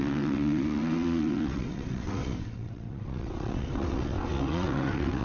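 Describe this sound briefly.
Kawasaki KX450SR dirt bike's 450cc single-cylinder four-stroke engine at high revs, launching off a motocross starting gate and accelerating.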